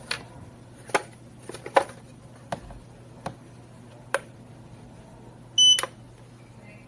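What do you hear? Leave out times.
Hands handling the plastic case of a GOOJPRT MTP-3F portable thermal receipt printer make several light clicks and taps.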